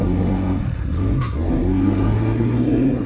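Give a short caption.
Dirt bike engine ridden hard, heard onboard: the revs climb and drop over and over with throttle and gear changes. A few short sharp knocks come through from the bike over the rough trail.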